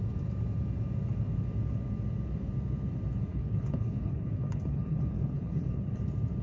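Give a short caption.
Airliner cabin noise in flight: a steady low rumble of engines and airflow that holds unchanged, with a faint thin whine above it.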